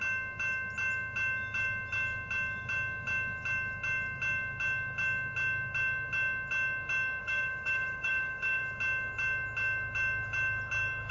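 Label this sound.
crossing bell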